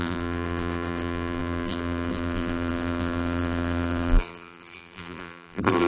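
Capsule coffee machine's pump humming steadily as it brews coffee into a mug, cutting off suddenly a little over four seconds in. Near the end, a short clatter as the ceramic mug is set down on a table.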